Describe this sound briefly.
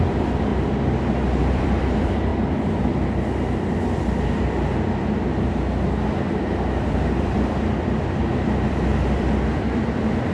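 Stockholm Metro C14 subway car running steadily, heard from inside the passenger cabin: a continuous deep rumble of wheels and running gear, with a faint steady whine over it.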